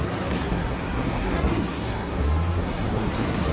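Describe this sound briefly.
Breaking surf and foaming water rushing around a small boat's hull, with wind buffeting the microphone.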